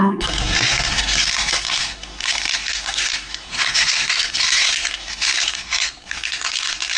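Plastic bread wrapper crinkling in quick, irregular bursts as a rock squirrel gnaws and tugs at a packaged loaf.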